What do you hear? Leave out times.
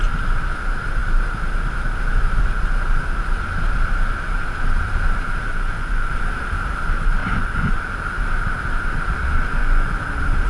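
Wind buffeting a body-worn camera's microphone high on a building face: an uneven low rumble that swells and dips, with a steady thin high hum underneath.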